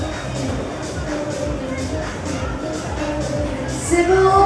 Rue du Huitième de Ligne, Saint-Omer, France - St-Omer - Ducasse - fête foraine
St-Omer (Pas-de-Calais)
Ducasse - fête foraine
ambiance - extrait 2 - fin d'après-midi
Fostex FR2 + AudioTechnica BP425